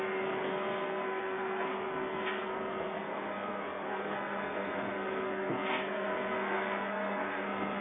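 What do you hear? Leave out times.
Steady electrical hum with several tones, over a background hiss.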